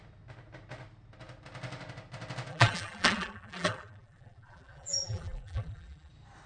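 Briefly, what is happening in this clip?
A metal baking tray is taken out of an oven and set down on a kitchen counter: a run of light clicks and scrapes.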